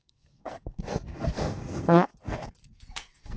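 A long, raspy fart picked up close on a microphone, lasting about a second and a half with a short pitched note near its end, followed by a few shorter sputters.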